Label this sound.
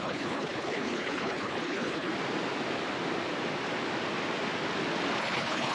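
river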